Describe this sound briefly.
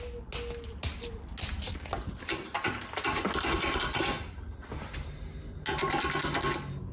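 Steel hammer head being handled at a cast bench vise.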